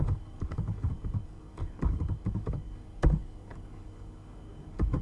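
Typing on a computer keyboard: a quick, irregular run of keystrokes with one louder key strike about three seconds in, then a pause and a few more keys near the end.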